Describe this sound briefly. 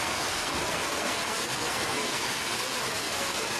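Water discharge from the Tsūjun Bridge stone arch aqueduct: massive jets of water blasting out of the bridge's side outlets and crashing down into the gorge below. The rushing is loud and steady throughout.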